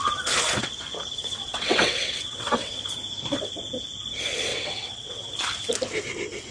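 Insect trilling in a steady, fast-pulsing high tone that stops about six seconds in, with scattered rustles and knocks from movement through the grass.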